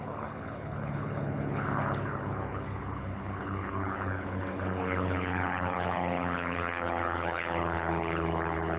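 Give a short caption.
Piston engines and propellers of a Piper L-4 Grasshopper and a Cessna Bird Dog on a display pass.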